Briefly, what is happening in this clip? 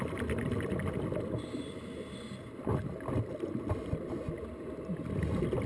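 Muffled underwater bubbling and rushing of scuba divers' exhaled air streaming from their regulators.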